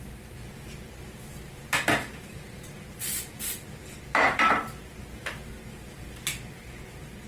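Hard objects clacking against a tabletop as hair tools are put down and picked up: a pair of clacks about one and a half seconds in, a brief rustle, then a louder pair about four seconds in and a faint click near the end.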